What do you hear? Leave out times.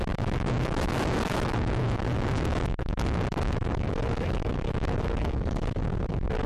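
Wind blasting the microphone over the rumble of the California Screamin' steel roller coaster train running along its track, loud enough to overload the recording.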